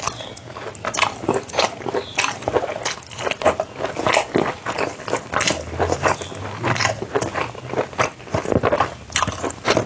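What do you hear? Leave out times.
Close-miked chewing and mouth smacks of a person eating curry-soaked rice and mutton by hand: a dense, irregular run of sharp clicks and smacks.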